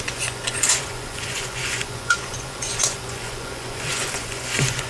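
Light clicks and clinks of small metal fountain pens, copper and brass, being handled, their caps and barrels tapping together, the sharpest click about a second in. A faint steady hum runs underneath.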